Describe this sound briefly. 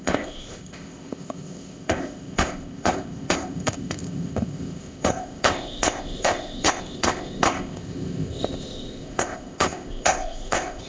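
Wood chisel being struck again and again as it cuts a V-shaped notch into a wooden board, chipping the wood out.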